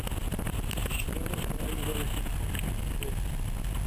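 Car driving along a dirt and gravel road, heard from inside the cabin: a steady low engine and tyre rumble, with a few sharp clicks about one, two and three seconds in.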